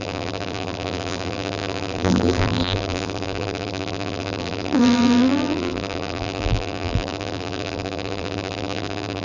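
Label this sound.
vacuum cleaner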